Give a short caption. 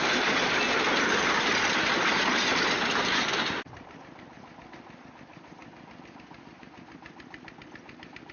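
A C2 narrow-gauge steam locomotive draws near and passes.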